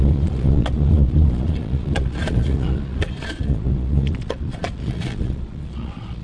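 Steel shovel blade striking and scraping into hard, dry clay, which chips like concrete: a series of irregular sharp strikes over a steady low rumble.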